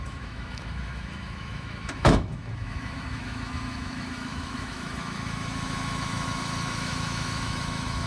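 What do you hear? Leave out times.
Subaru Sambar kei truck's 660 cc four-cylinder engine idling steadily.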